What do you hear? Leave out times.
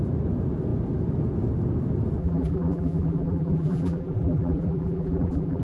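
Airbus A350-900 economy cabin noise in cruise: a steady, loud low rush of airflow and Rolls-Royce Trent XWB engine noise, with a few faint clicks.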